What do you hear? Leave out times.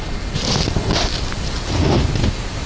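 Handling noise of a phone being moved while filming.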